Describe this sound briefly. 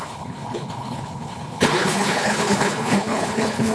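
Blender running for a chocolate smoothie: a low mechanical rumble with a few knocks.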